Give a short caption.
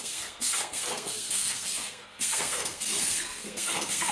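Automatic kraft paper food tray forming machine running.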